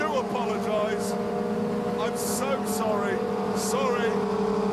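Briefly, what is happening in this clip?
A hovercraft's engine and fan running at a steady pitch, a constant loud drone, while it skims across a river throwing up spray.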